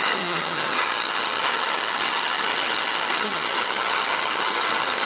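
Handheld hair dryer running steadily, a constant rush of air with a faint whine, blowing hot air onto wax crayons to melt them down a sheet of paper.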